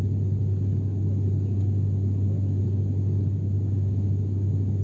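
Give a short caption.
Cabin drone of an ATR 72-600 turboprop in flight: its engines and propellers make a loud, steady low hum of constant pitch with a rumble over it.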